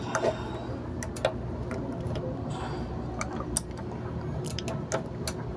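Irregular small clicks and ticks from handling a flux-core wire spool and its plastic retaining knob on a MIG welder's spool hub, over a steady low hum.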